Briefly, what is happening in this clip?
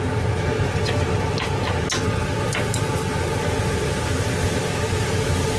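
Metal cookware clattering on a gas stove.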